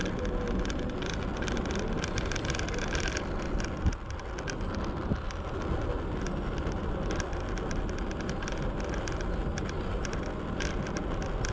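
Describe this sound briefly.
Segway Ninebot ES4 electric scooter riding over the street, its solid tyres giving a steady road rumble with frequent short rattling knocks from the vibration.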